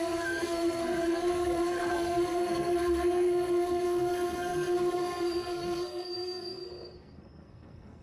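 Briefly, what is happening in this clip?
Amtrak Genesis locomotive 822 and its Northeast Regional train pulling into a station.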